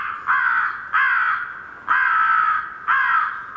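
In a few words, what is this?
crow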